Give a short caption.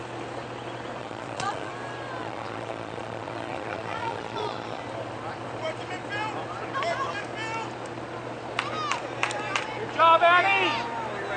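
Scattered shouts and calls from players and spectators across an open soccer field.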